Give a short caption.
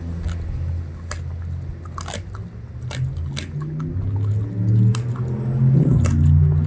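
German Shepherd chewing chicken feet.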